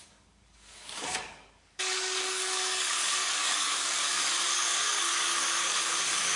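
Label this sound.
circular saw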